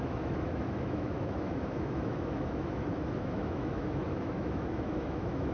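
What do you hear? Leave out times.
Long, deep metro escalator running: a steady, unbroken mechanical drone and rumble.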